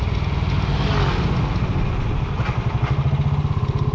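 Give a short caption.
Honda TMX 155's single-cylinder four-stroke engine running through a Takasago stock-type muffler while riding. The exhaust note rises in pitch under throttle and drops back at gear changes several times.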